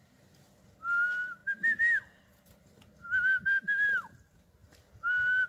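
A man whistling to lure wild birds down to his outstretched palm: three short phrases, each a few steady notes stepping slightly upward and ending in a quick downward slide.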